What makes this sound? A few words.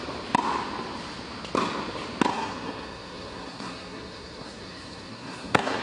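tennis ball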